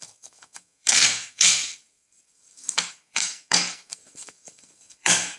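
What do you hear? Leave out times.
Plastic Blu-ray keep case being closed and handled: a run of sharp plastic clicks and knocks.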